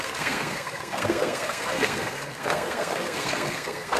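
Canal water pouring steadily through a net into a woven basket fish trap, splashing onto the water and small fish caught in the basket.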